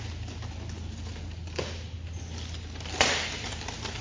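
Nunchaku being swung and twirled during a kata. A faint sharp sound comes about one and a half seconds in, and a louder sharp one with a short tail about three seconds in. A steady low hum runs under it.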